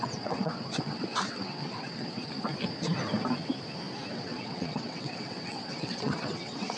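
A steady high insect chirring runs under scattered short knocks and scuffs from elephants sparring on dry, dusty ground.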